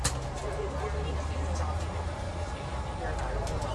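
Lower-deck cabin noise of an Alexander Dennis Enviro500EV battery-electric double-decker bus on the move: a steady low rumble, with a single sharp click about a quarter of a second in.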